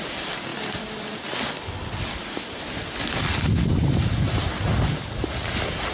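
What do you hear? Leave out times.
Dry grass and weeds rustling and tearing as they are pulled by gloved hands while clearing a drainage ditch, in a string of irregular rustles.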